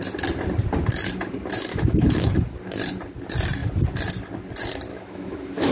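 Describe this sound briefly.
Socket wrench ratcheting while loosening a rear wheel nut on an RC car's axle.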